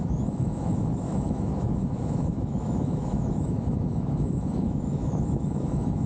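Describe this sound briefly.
Wind blasting over the microphone in a topless Jeep driving downhill, mixed with road and engine noise, steady throughout. A faint, high, wavering whine runs above it.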